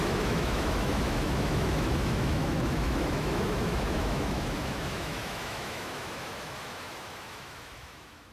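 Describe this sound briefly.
Simulated Saturn V rocket launch sound from an augmented-reality app: steady engine noise, heaviest in the low end.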